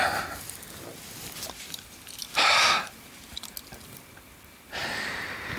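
A man sighing, three breathy exhales with the loudest about two and a half seconds in, in exasperation at Allen keys taped together.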